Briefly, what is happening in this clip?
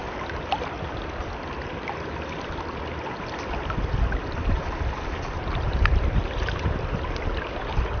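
Steady rush of river water flowing around a wading angler's legs, with uneven low rumbles and a few faint clicks.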